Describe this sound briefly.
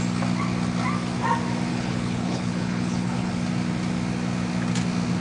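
Two microwave ovens running at once, a Proctor-Silex and a 1987 GE, with a steady low hum.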